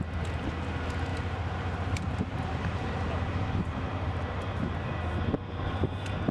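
Amtrak Superliner bilevel passenger cars rolling past: a steady rumble of steel wheels on the rails with a low hum underneath and occasional sharp clicks.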